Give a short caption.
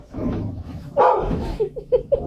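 Several dogs barking.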